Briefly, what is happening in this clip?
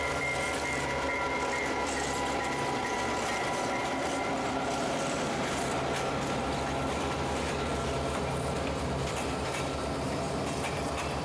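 Diesel locomotives running as a short train with a caboose pulls slowly away, wheels clicking over the rail joints.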